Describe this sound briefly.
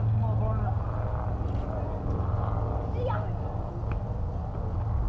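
Distant shouted voices of players and spectators.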